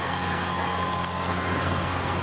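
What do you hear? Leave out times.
Fire engine's motor running steadily at a fast idle to drive its water pump, feeding the connected hoses: an even, unbroken drone with a faint steady whine above it.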